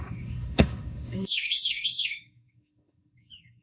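A small songbird chirping, a quick run of about five falling notes about one and a half seconds in, then a few faint chirps. Before it, steady outdoor background with a single sharp knock about a second in.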